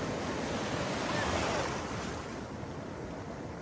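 Ocean surf breaking and washing through shallow water, a wave rushing in that grows loudest about one and a half seconds in and then eases off.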